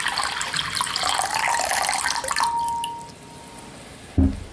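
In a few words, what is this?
pouring water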